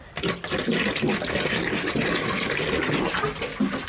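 Water pouring from a plastic gallon jug into a small bucket, a steady splashing rush that starts about half a second in.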